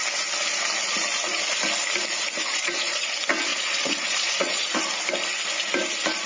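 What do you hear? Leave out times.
Onions, tomatoes and curry leaves sizzling in hot oil in a metal pot as they are sautéed for the kuzhambu's tempering. A steady sizzle throughout.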